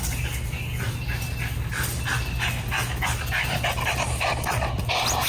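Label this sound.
dog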